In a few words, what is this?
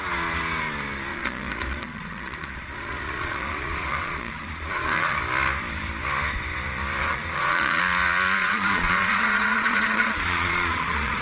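motorcycle engine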